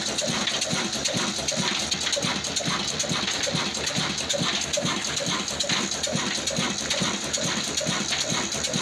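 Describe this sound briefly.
Old stationary black diesel engine running at a steady beat, a fast, even train of mechanical knocks.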